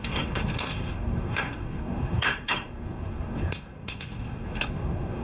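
Irregular light clicks and clinks, about ten, as a flexible shower hose with metal end fittings is handled and uncoiled.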